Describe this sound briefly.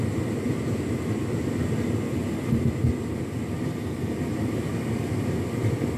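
Hotpoint Ultima S-line tumble dryer running on its turbo dry cycle: a steady low rumble from the motor and the turning drum.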